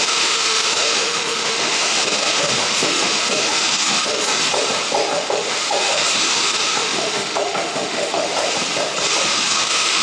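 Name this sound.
soundtrack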